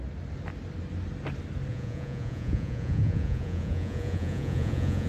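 A car engine running with a steady low hum, slowly growing louder.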